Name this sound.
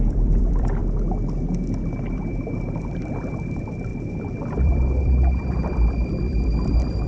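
underwater ambience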